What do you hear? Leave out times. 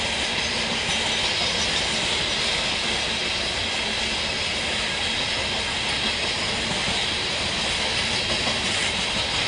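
Coal hopper cars of a CSX freight train rolling past steadily, their steel wheels rumbling and clattering on the rails.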